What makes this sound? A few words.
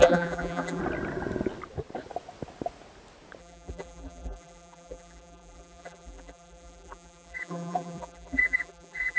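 metal detector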